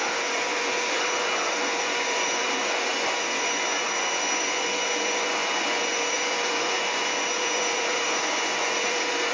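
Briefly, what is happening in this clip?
Upright vacuum cleaner running on carpet, a steady motor whine.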